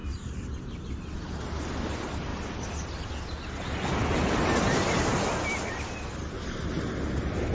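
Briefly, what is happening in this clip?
Background nature ambience.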